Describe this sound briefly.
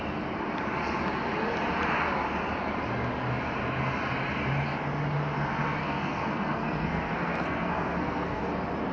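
Japan Airlines Boeing 767-300's twin General Electric CF6 turbofans, a steady jet rumble from the airliner on final approach to land.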